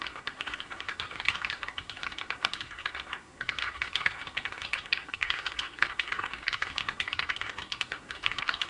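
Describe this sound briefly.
Steady, rapid typing on a Daji Seis Cinco 65% mechanical keyboard built with Greetech Brown tactile switches on an aluminium plate, foam in the case, and GMK Dracula keycaps, with a few brief pauses.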